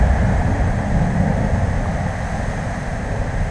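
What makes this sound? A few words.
thunder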